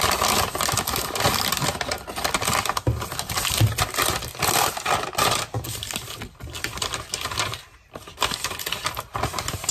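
Crinkly plastic packaging being handled and scrunched by hand: a dense, irregular crackling with a brief lull a little past two-thirds of the way through.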